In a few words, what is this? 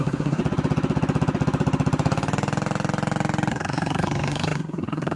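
mini bike engine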